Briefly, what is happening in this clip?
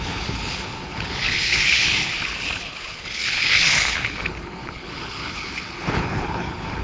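Wind on the microphone of a camera riding a chairlift.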